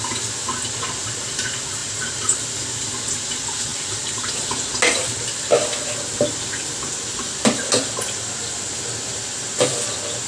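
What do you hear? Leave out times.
Water boiling in a stainless steamer pot over a gas burner, giving a steady hiss. A few sharp clinks cut through it.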